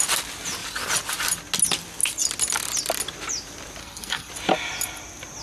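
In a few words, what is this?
insects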